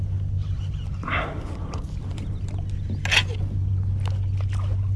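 A hooked gar thrashing at the kayak's side, with two brief splashes, the sharper one near the middle, over a steady low hum.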